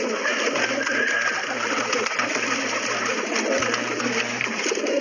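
A flock of fancy pigeons cooing all together, many overlapping coos and gurgles forming a steady, dense chorus.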